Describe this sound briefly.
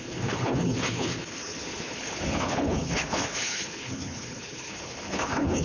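Sheet-metal stamping press working a stamping die.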